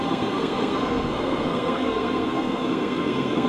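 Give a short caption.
Metro train pulling into an underground station platform: a steady running noise with a high whine of several steady tones.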